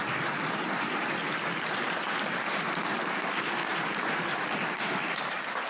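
A large theatre audience applauding: dense, steady clapping from many hands.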